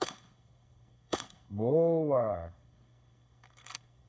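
Two shots from an Umarex Glock G19X airsoft pistol, each a single sharp crack, about a second apart.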